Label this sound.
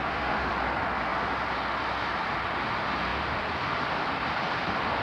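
rushing noise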